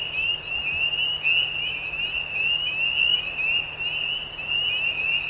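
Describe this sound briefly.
A chorus of small frogs: many high, short rising peeps overlapping in a continuous, dense trill over a faint low hum.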